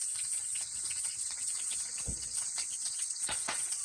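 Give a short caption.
Sliced meat sizzling and frying steadily in a frying pan over a wood fire, with scattered sharp clicks and knocks, as of utensils against the pan.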